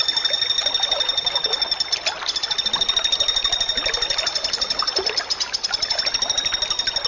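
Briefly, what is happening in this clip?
Common flameback woodpecker (pelatuk bawang) calling in long, fast, high-pitched rattling trills, one after another with short gaps.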